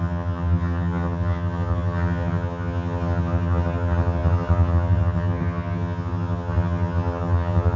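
Honda CRF300L's single-cylinder four-stroke engine running steadily at low, even revs as the dirt bike is ridden gently along a trail.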